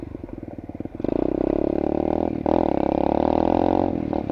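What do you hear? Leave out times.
SSR 125cc pit bike's single-cylinder four-stroke engine running while being ridden.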